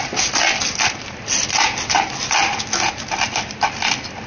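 A kitchen knife sawing through a grill-toasted sandwich, the crisp toasted bread crunching with each stroke at about two to three strokes a second. The strokes grow fainter in the second half.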